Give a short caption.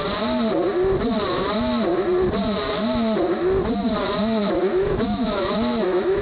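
Beaver HDZero CNC router milling an aluminum plate.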